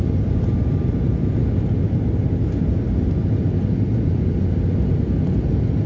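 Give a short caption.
Jet airliner cabin noise in flight: a steady, unchanging low rumble of engines and airflow heard from inside the cabin.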